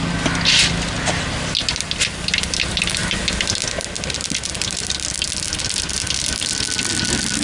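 Cooking oil heating in a blackened kadai on a wood-fired stove, crackling and spitting with small pops that come thick and fast from about one and a half seconds in.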